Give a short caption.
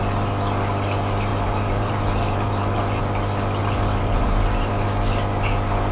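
Aquarium pump running steadily: a low, even hum with the rush of moving water over it and faint scattered ticks.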